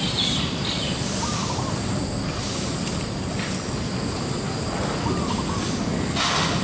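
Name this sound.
baby monkey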